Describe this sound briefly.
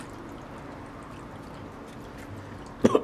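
Wooden stick stirring sodium hydroxide developer solution in a shallow plastic tray: faint liquid swishing and dripping.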